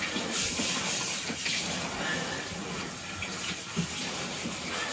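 Water spraying from a handheld shower head onto a dog's wet coat in a bathtub as the dog is rinsed off: a steady hiss of running water.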